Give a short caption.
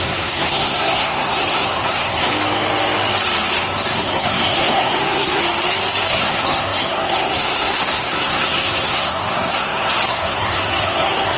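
Hart stick vacuum running with a steady motor hum while sucking up sequins, confetti and balloon scraps from carpet, the hard little pieces rattling and crackling through the nozzle and into the dust cup.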